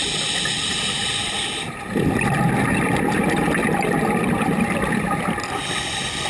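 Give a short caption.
Scuba diver breathing through a regulator underwater: a short hissing inhale.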